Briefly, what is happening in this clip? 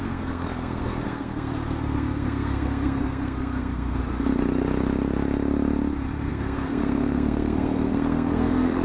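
Bajaj Pulsar NS200's single-cylinder engine heard from the rider's seat while riding hard, its note climbing and dropping several times as the revs change.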